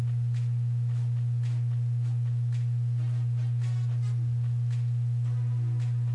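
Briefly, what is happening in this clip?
A steady low hum: one unchanging tone with faint overtones, with faint light ticks scattered through it.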